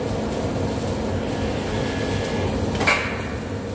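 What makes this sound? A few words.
factory machinery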